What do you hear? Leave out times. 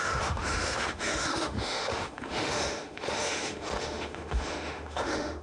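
Footsteps on a rocky, gravelly dirt trail, an irregular run of crunches and scuffs, with the walker's breathing.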